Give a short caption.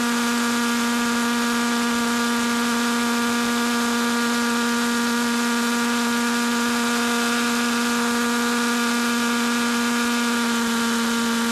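Stainless-steel valveless pulsejet (Beck Technologies 4 lb thrust Thermojet) running on propane: a loud, steady buzzing drone at one pitch with many overtones.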